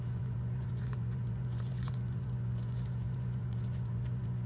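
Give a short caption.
Horsfield's tortoise biting and tearing a hand-held leafy green, making short crisp crunches and snips in three spells. A steady low hum runs underneath.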